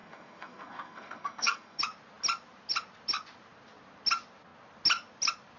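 Short, sharp, clipped chirps, about ten of them at roughly two a second, from a small animal, over faint ticking of a fox squirrel nibbling food in its paws.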